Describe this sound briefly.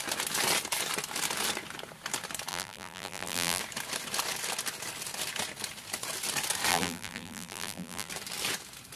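Packaging being handled, crinkling and rustling almost without a break.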